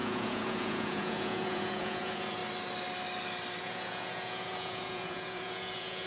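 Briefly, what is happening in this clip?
A tractor engine runs steadily under the continuous hissing of a Collard pneumatic leaf remover firing rapid pulses of air into the vine canopy.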